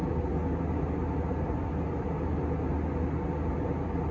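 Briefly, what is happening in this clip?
Steady low cabin drone inside an Airbus A321 jet airliner at cruise: jet engine and airflow noise, unchanging throughout.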